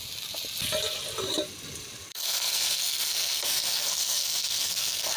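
Chicken and potato curry sizzling in a steel kadai while a metal spatula stirs it, with a few clinks and scrapes against the pan. About two seconds in, the sizzle suddenly becomes louder and steady.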